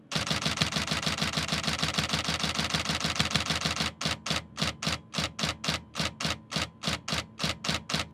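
Nikon D750 DSLR firing a continuous high-speed burst, its mirror and shutter clacking rapidly for about four seconds. It then slows to separate shots at about four a second, the sign of a full buffer with the camera writing to its SD card.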